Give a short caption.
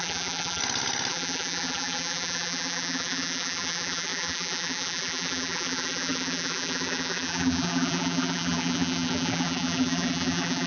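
The small engine of a walk-behind mud boat tiller runs steadily while the tiller works the mud of a flooded rice paddy.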